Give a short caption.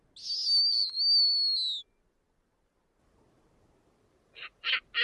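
Snowy owl calling: two long, high whistled screeches, each falling slightly in pitch.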